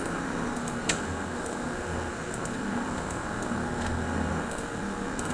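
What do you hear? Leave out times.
Scattered clicks from a computer keyboard and mouse, a few sharper than the rest, over a steady background hum and hiss.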